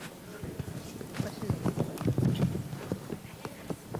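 Irregular, scattered knocks and thumps in a large room, with a denser cluster a little past the middle, and faint voices underneath.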